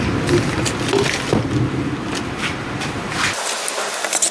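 Handling noises: plastic wrapping rustling and the polisher knocked against the wooden bench twice, about a second and one and a half seconds in. About three and a half seconds in, the low rumble cuts off abruptly and quick light clicks follow.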